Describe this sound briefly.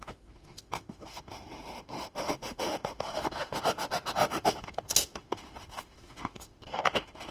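Small cardboard blind boxes and their packaging being handled and torn open by hand: scraping, rubbing and tearing of card in irregular bursts, with sharp clicks and short quiet gaps between.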